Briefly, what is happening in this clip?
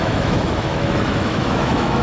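Regional airliner's engines running loud.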